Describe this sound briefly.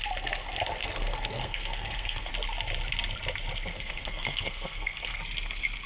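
Underwater water noise picked up through a camera housing as a diver descends.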